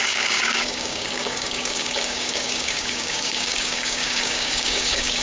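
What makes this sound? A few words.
running water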